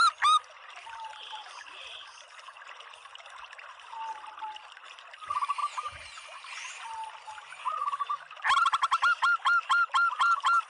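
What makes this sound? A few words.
zebra dove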